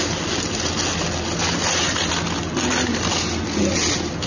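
Thin tissue paper rustling and crinkling as it is lifted and folded back from the top of a gift box, in several uneven rustles, loudest about two seconds in.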